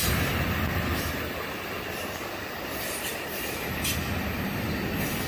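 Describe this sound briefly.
Amtrak passenger train of bilevel Superliner cars rolling past: a steady rush of steel wheels on rail with a few sharp clicks from the rail joints.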